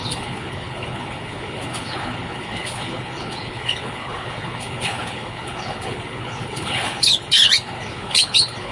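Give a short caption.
A flock of Fischer's lovebirds calling while they feed.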